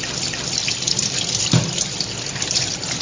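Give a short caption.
Tap water running into a stainless steel sink, splashing over a plastic basket of cut sea cucumber pieces that are being rinsed and stirred by hand.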